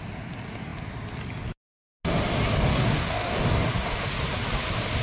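Steady rush of a waterfall, mixed with wind buffeting the microphone. It drops out for a moment about two seconds in and comes back louder and fuller.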